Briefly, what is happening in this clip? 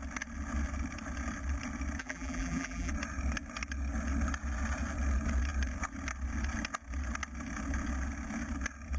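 Loud, steady rumble of riding along a rough dirt track, dominated by wind buffeting the mounted camera along with tyre and vehicle running noise.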